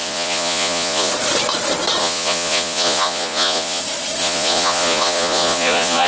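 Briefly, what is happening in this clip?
Metal wok ladle clanking and scraping against a carbon-steel wok in quick, irregular strokes while egg fried rice sizzles steadily over a high gas flame.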